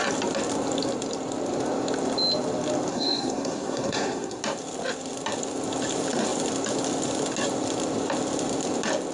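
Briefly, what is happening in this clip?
Garlic and onion sizzling in hot oil in a large pan, sautéed with a metal spatula that scrapes and clinks against the pan in irregular sharp knocks.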